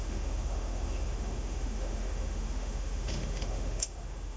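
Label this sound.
brake caliper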